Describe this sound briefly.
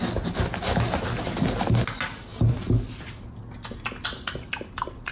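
Batter being handled and tasted.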